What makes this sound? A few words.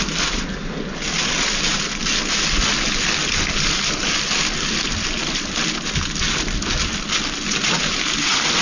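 rustling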